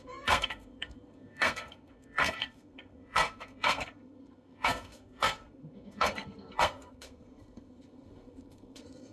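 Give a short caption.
Hammer striking a steel shovel blade.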